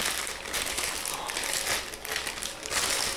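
Clear plastic packaging crinkling in irregular bursts as a packaged aluminium tripod is handled and lifted out.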